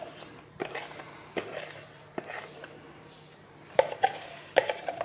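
A plastic container knocking and clicking against a glass bowl as frozen ice-cream base is tipped out of it: a series of short, irregular knocks.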